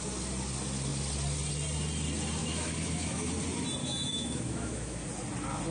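A motor vehicle engine runs nearby with a low hum that swells in, holds for a few seconds and fades away, like a vehicle passing. A brief high ringing tone sounds about three and a half seconds in.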